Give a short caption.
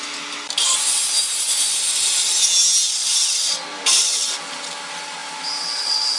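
Handheld Makita circular saw cutting into a thick hardwood slab in repeated passes. The loud cutting noise comes and goes.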